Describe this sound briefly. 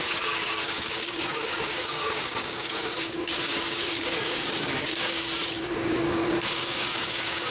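Power sander running and grinding into a boat's fibreglass, cutting shallow recesses around holes so they can be patched from one side. A steady motor hum runs under an uneven rasping that shifts as the sander is pressed and moved.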